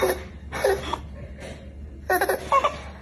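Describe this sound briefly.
A baby laughing in short repeated bursts.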